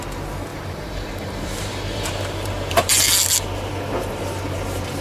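A boat motor running steadily with a low hum, and about three seconds in a brief splash at the surface as the hooked wels catfish thrashes beside the boat.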